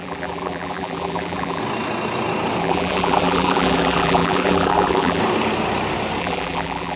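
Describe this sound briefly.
A vehicle passing by.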